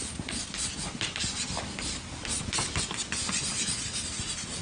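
Chalk writing on a chalkboard: faint, quick, irregular taps and scratches as a word is written out by hand.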